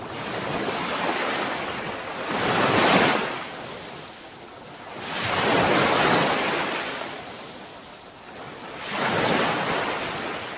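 Sea waves washing onto a shore, the surf rising and falling in slow surges about every three to four seconds.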